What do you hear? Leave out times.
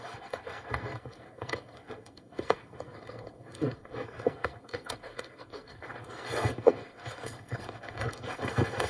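Hands handling a hand-sewn paper journal block and its fabric-covered board cover: irregular rustling and scraping of paper and cover, with scattered sharp clicks and taps.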